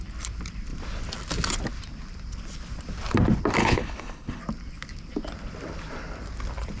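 Fishing pliers clicking against a hook while it is worked out of a largemouth bass's mouth: a scatter of small metallic clicks, with a louder brief scuffle around three and a half seconds in.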